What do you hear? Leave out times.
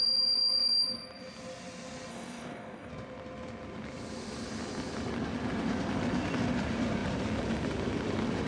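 OSE class 120 electric locomotive hauling a passenger train past at close range.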